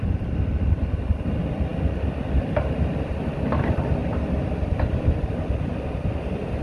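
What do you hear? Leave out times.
Komatsu PC110 tracked excavator's diesel engine running steadily while the machine slews and works its boom and arm on the hydraulics.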